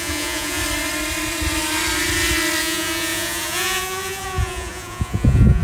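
DJI Mini 2 quadcopter's propellers humming steadily in a hover, the pitch rising briefly about three and a half seconds in as it climbs. Near the end, gusts of wind rumble on the microphone.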